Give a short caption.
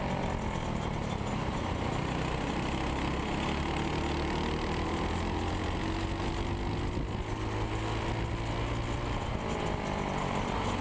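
Onboard sound of a racing kart's single-cylinder four-stroke Briggs & Stratton World Formula engine under racing load. Its pitch climbs on the straights and drops back into the corners, again and again.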